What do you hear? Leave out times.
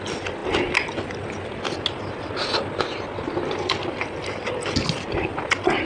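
A person chewing and biting food close to the microphone, with many irregular mouth clicks.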